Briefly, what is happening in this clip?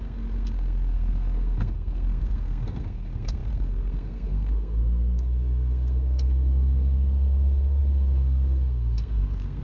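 Road noise inside a moving car's cabin: a steady low rumble, with scattered light ticks.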